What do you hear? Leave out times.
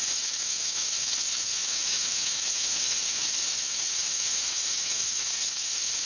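Chicken thigh pieces pan-frying in a steel frying pan over a gas flame: a loud, steady, high sizzle that doesn't let up.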